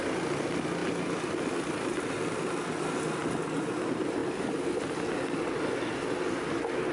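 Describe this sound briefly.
Steady rushing and rumbling noise of riding a bicycle along a street: wind on the microphone and tyres on the road.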